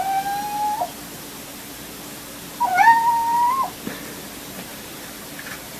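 Kitten meowing twice, two long drawn-out whining meows about three seconds apart, the second louder: a cat complaining at being kept from going outside.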